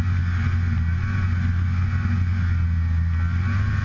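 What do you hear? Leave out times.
Snowmobile engine running under way through powder snow, steady and loud, its pitch rising and falling.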